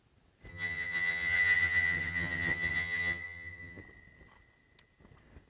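Altar bells shaken for about three seconds, then stopping abruptly, with one ringing tone fading away over the next couple of seconds; they are rung at the priest's communion during Mass.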